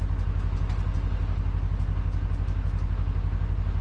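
A Gator utility vehicle's engine idling with an even low chug while it serves as the jump source for a garden tractor.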